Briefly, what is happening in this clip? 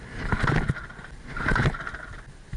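A Balkan 50's 50 cc two-stroke engine being kick-started again and again.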